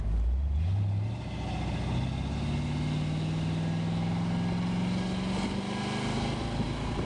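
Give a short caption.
Chevrolet ZZ4 350 small-block V8 crate engine of a 1975 Corvette convertible pulling under acceleration, heard from inside the car.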